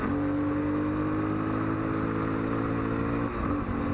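Suzuki DR350 dual-sport motorcycle's single-cylinder four-stroke engine pulling steadily under way, its note slowly rising, with brief dips just after the start and again about three and a half seconds in. Wind rush sounds underneath.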